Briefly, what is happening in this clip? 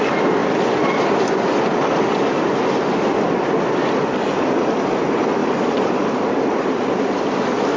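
Steady rushing wash of water.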